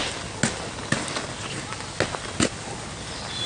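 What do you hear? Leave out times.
Fire-hardened clay shell baked around a chicken being knocked repeatedly to crack it open.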